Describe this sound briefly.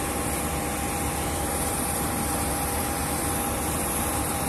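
FMWorld rice combine harvester running steadily while its unloading auger discharges threshed paddy into a trailer. The engine and machinery make a constant drone with a couple of fixed whining tones.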